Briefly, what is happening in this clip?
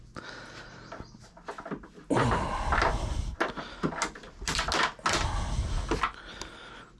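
Bolt cutters biting through a plastic coat hanger, several separate sharp snaps and clunks as the handles close, with knocks of the hanger and tools against the workbench between cuts.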